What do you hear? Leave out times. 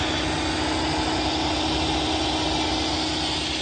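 Speedaire 3 hp single-stage, belt-driven electric air compressor running steadily.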